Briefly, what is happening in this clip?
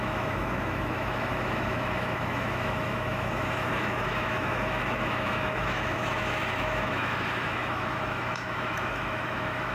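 Gas torch flame hissing steadily on a ceramic melting dish while gold and silver are melted together, with a thin steady whistle in the sound.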